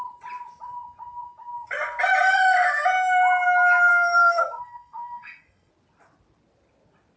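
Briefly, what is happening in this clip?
Rooster crowing.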